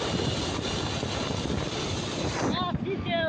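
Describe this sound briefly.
Wind noise on the microphone of a moving motorcycle, with the bike's engine and road noise underneath, holding steady.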